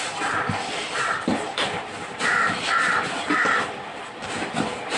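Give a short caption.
Dough being kneaded by hand in a steel plate, giving soft knocks and slaps.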